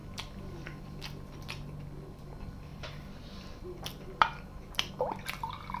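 Chewing and light clicks of cutlery on plastic food trays, then a sharp click about four seconds in and fizzy soda being poured from a plastic bottle into a glass near the end, over a low steady hum.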